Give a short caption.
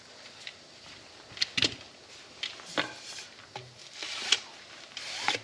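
Handling noise of a tenkara rod in its cloth sleeve and its rod tube: scattered clicks and knocks.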